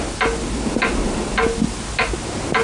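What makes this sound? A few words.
clock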